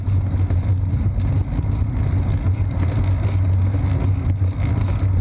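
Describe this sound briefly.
Steady low rumble of road vibration and wind picked up by a seat-post-mounted GoPro Hero 2 in its housing as the bicycle rolls along a paved path, with no change over the stretch.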